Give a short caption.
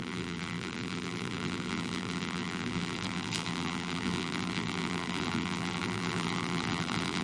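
Claas Axion 830 tractor pulling a Krone Big Pack 1290 HD large square baler through winter barley straw.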